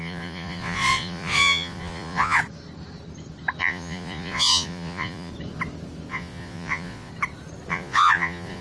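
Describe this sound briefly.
Common moorhen calling.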